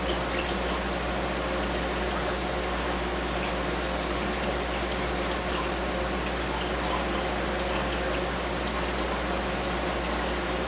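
Aquarium water noise: a hang-on-back filter's outflow trickling and an air stone bubbling, steady, with tiny bubble pops and a constant low hum underneath.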